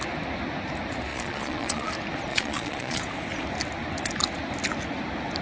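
Loud chewing, with scattered short wet clicks and crunches, over the steady rush of a river below.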